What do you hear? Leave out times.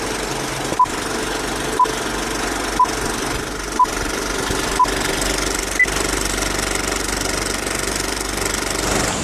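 Film-leader countdown beeps.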